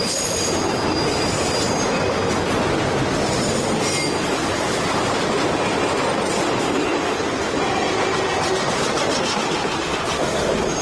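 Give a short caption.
Freight train cars rolling past, their wheels rumbling on the rails with high-pitched wheel squeal coming and going.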